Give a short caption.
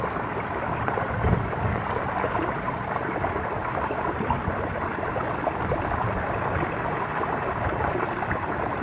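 Steady trickle and splash of running water.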